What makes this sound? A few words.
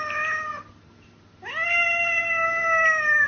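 cat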